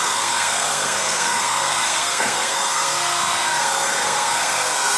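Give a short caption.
Electric shaver buzzing steadily as it shaves off thick hair.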